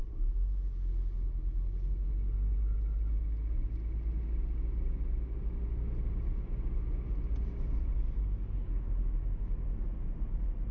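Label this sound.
car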